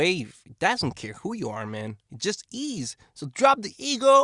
Speech > Solo speech
Surfer dude - drop the ego and ride the flow with respect
Subject : Recording my friend going by OMAT in his van, for a Surfer like voice pack. Date YMD : 2025 August 06 Location : At “Vue de tout Albi” in a van, Albi 81000 Tarn Occitanie France. Shure SM57 with a A2WS windshield. Weather : Sunny and hot, a little windy. Processing : Trimmed, some gain adjustment, tried not to mess too much with it recording to recording. Done inn Audacity. Some fade in/out if a one-shot. Notes : Tips : Script : Maybe it’s just like a wave. It doesn’t care who you are, man. It just is. So drop the ego and ride the flow with respect.
In-vehicle, Surfer, France, August, Tascam, English-language, philosophical-bro, VA, Single-mic-mono, Mono, 2025, Male, Adult, ego, Voice-acting, FR-AV2, sentence, mid-20s, 20s, Dude, Cardioid, RAW, A2WS, SM57